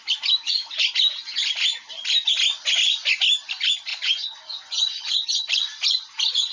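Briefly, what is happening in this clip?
Javan myna chattering vigorously in rapid runs of short, scratchy notes, phrase after phrase with brief pauses between.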